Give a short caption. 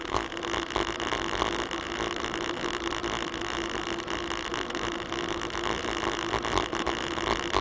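Bicycle riding on an asphalt trail: wind rushing over the camera microphone and tyres rolling on the pavement, with a steady hum and scattered small clicks and rattles over bumps.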